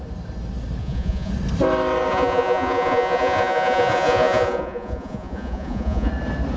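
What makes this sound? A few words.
freight train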